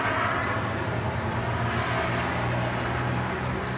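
Steady outdoor background rumble with a constant low hum.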